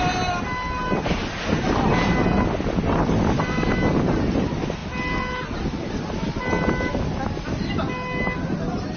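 Storm wind blowing across the phone's microphone, rising and falling in gusts. Short, horn-like pitched toots sound again and again in the background.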